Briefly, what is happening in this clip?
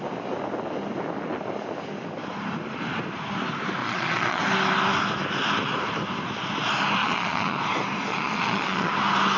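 Claas Jaguar 870 self-propelled forage harvester working under load, chopping grass and blowing it into a trailer, with the hauling tractor running alongside.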